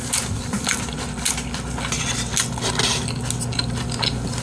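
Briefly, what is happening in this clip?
A person eating rice and bossam (boiled pork) with chopsticks: quiet chewing with scattered short, sharp clicks and taps, over a steady low hum.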